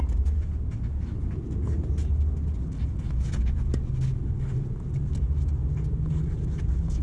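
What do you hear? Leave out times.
Tennis rally: sharp pops of the ball struck by rackets and bouncing, with scuffing footsteps on the clay court, several times over a steady low rumble.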